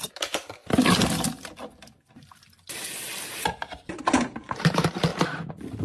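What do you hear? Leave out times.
A string of short clips of kitchen sounds, each broken off by a brief silence: water running from a kitchen tap and splashing in the sink, and fruit being swished in a bowl of water, among other items being handled.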